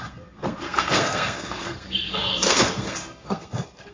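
Cardboard box being opened by hand: a sharp knock as the lid comes up, then cardboard flaps and inner packing scraping and rustling, with a brief squeaky scrape about two seconds in.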